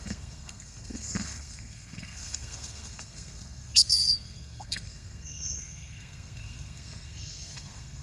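Outdoor ambience with a steady low rumble, broken about three and a half seconds in by a short burst of loud, high-pitched animal squeaks and a quick falling chirp a second later.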